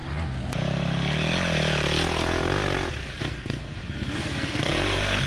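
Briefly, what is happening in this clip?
Several enduro dirt bikes revving hard as they climb a steep dirt hill, engine pitch rising and falling with each blip of the throttle.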